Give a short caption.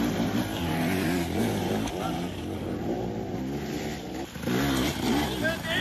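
Enduro dirt bike engines revving up and down in repeated throttle bursts as riders climb a rocky, muddy forest section.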